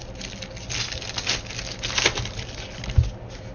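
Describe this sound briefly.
Foil wrappers of baseball card packs being torn open and crinkled by hand, with irregular crackling and rustling throughout.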